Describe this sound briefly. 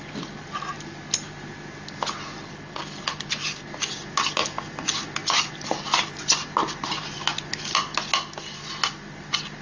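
Metal utensils clinking and scraping against a stainless steel mixing bowl and a cream pot as thick crème fraîche is scraped out and worked into beaten eggs. Irregular sharp clicks.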